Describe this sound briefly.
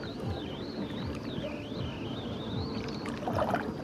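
Gentle lake water lapping against the rocks of a breakwater.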